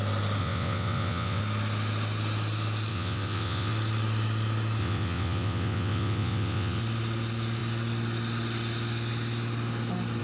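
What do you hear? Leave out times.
Diesel engine of a heavily loaded semi-trailer truck labouring slowly up a steep climb, a loud, steady low drone under full load.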